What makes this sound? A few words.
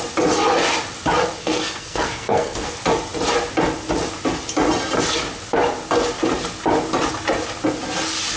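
stirring pan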